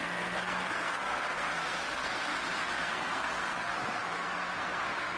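Road traffic: a steady hiss of cars driving through a town roundabout, with a low engine hum that fades in the middle and comes back near the end.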